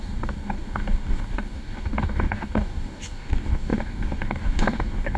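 Bicycle rolling over rough, gravelly pavement: a low rumble of tyres and wind under irregular clicks and rattles from the bike.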